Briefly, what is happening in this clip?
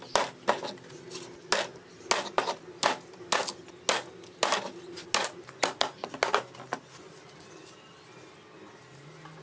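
Steel cleaver chopping a whole fish on a wooden chopping block.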